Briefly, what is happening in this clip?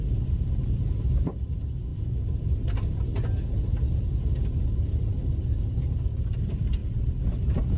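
Steady low rumble of a car's tyres and engine heard from inside the cabin while driving on a gravel road, with scattered clicks and knocks throughout.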